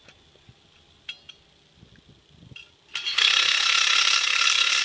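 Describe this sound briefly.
Metal trench drain grate hardware.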